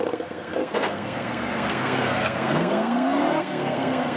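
Engine of a Range Rover-based off-road trial car running under load as it crawls over rocks, its revs rising sharply about two and a half seconds in, with a couple of knocks early on.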